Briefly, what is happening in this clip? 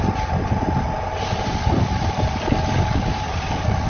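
Belt-driven electric wood lathe starting up.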